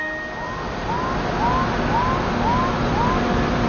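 Low rumbling industrial noise swells up, with a run of six short rising squeaks about twice a second and a faint steady hum underneath.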